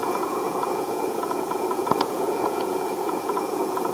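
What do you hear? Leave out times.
Steady outdoor background hum with no clear source, broken by three short faint clicks.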